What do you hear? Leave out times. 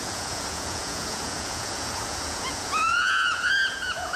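A steady rushing hiss like running water.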